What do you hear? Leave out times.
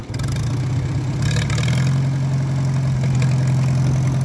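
1944 Farmall A's four-cylinder gasoline engine running as the tractor is driven.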